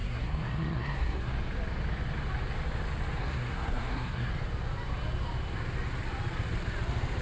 Fenglin Road, Shimen Dist., New Taipei City - Small fishing village
New Taipei City, Taiwan, 25 June 2012